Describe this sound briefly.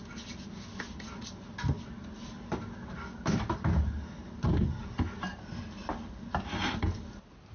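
Wooden spoon stirring and mashing potatoes in a ceramic mixing bowl: irregular scraping with knocks of the spoon against the bowl.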